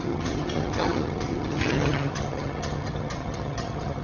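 Fan oven running with a steady hum, with one knock about one and a half seconds in and a fainter click before it.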